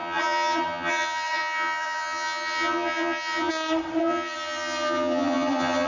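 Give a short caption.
Indian Railways electric locomotive horns sounding in long, loud blasts with short breaks.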